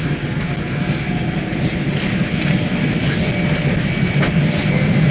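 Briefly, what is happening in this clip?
Steady air-conditioning and ventilation hum inside a parked Boeing 787 cabin, with light knocks and clicks.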